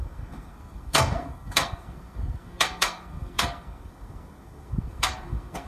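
About seven sharp metallic clicks at uneven intervals, two of them close together, from the 1984 Oldsmobile Cutlass's starter solenoid as the key is turned, with no cranking: the battery is too dead to turn the starter. A low rumble runs underneath.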